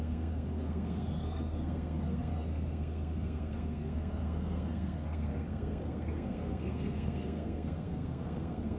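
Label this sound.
bird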